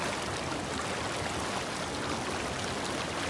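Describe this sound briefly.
Shallow river rushing over rocks close by, with a small, wide stepped waterfall pouring behind it: a steady, unbroken rush of water.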